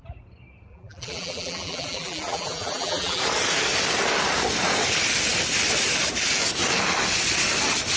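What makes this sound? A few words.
hose spray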